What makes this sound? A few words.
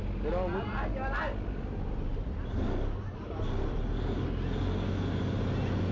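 boat engine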